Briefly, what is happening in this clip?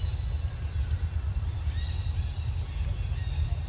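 Outdoor insect chorus: a steady high-pitched insect drone over a constant low rumble, with a few faint short chirps.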